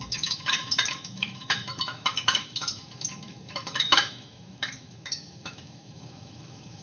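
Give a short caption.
Small balls of zalabya dough dropping into hot oil in a small steel saucepan and deep-frying.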